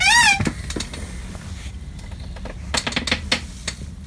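A brief high, wavering squeak near the start, then a few sharp clicks about a second in and again around three seconds in, among them the click of a light switch turning the room lights off, over a faint low hum.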